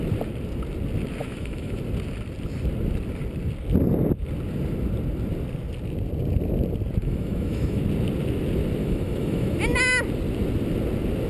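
Dog scooter rolling fast over a gravel trail: steady rumble of the wheels on gravel mixed with wind on the microphone, with a jolt about three and a half seconds in and a short high-pitched squeal near the end.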